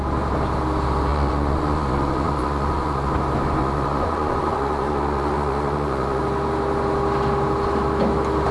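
Rollback tow truck running steadily: a low engine hum with an even, unchanging whine on top.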